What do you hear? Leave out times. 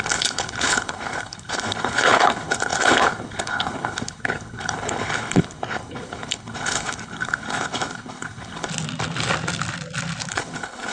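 Plastic bubble wrap crinkling and rustling as it is handled and pulled open.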